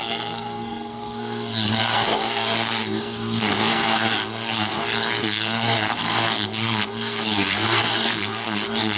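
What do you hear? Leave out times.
Radio-controlled model helicopter flying aerobatics, its rotor and drivetrain buzz rising and falling in pitch as it manoeuvres.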